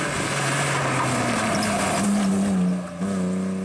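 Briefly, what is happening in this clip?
BMW E36 engine revving hard, its pitch falling and climbing again and again as the car is flung around tight turns, with tyres squealing through the hardest stretches.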